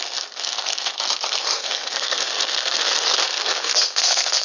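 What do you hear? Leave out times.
Clear plastic bag crinkling and rustling as hands open it and handle the wiring harness inside, with a few sharp clicks along the way.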